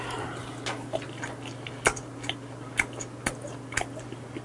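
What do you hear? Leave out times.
A man chewing a mouthful of food close to the microphone.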